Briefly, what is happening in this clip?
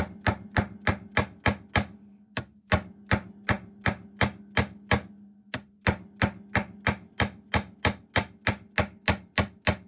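Brass-faced fret hammer tapping stainless steel frets into an ebony fretboard.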